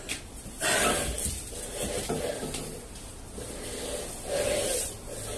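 Heavy breathing, with short, sharp exhales about a second in and again near the end.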